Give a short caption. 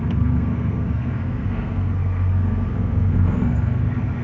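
Car engine idling while stopped, heard from inside the cabin as a low steady hum.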